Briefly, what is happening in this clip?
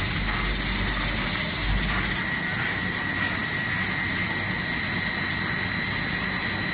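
Snack-pellet production line machinery running: a steady mechanical hum with a constant high whine.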